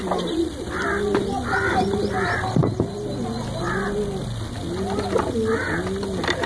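Several domestic pigeons cooing over one another in repeated rise-and-fall calls, with a single sharp knock about two and a half seconds in.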